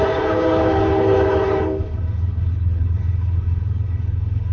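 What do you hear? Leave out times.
Diesel freight locomotive's air horn sounding five blasts as it approaches: three long ones, a fourth that is longer and the loudest, and a short fifth. Under the horn a steady low rumble of the train builds as the double-stack container cars come rolling past.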